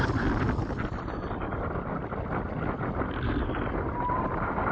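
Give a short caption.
Wind buffeting the microphone of a GoPro mounted on a windfoil board, mixed with water rushing and splashing past the board as it rises onto its hydrofoil.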